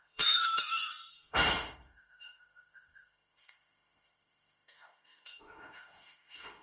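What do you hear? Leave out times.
A wrench clinking and scraping on a truck starter motor being worked on by hand, as scattered metallic clicks.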